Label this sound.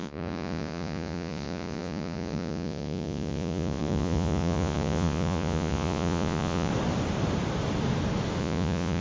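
ocean surf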